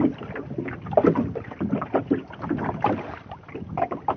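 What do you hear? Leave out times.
Water slapping and lapping irregularly against the hull of a small boat, with some wind on the microphone.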